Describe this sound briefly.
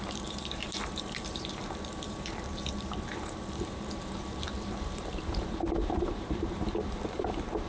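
Silicone-coated hand whisk stirring thick cake batter in a glass bowl: soft wet squelching, with scattered light taps of the whisk against the bowl.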